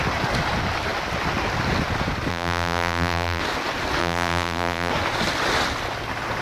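Wind buffeting the microphone, with choppy water lapping against a rocky shore: a steady rushing hiss over an uneven low rumble.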